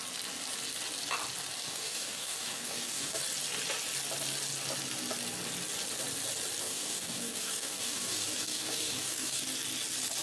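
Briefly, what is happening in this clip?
Tandoori-marinated chicken leg pieces sizzling steadily in oil in a nonstick frying pan, with occasional taps and scrapes as a wooden spatula turns the pieces.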